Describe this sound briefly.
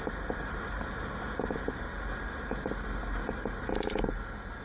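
Motorcycle riding along a street.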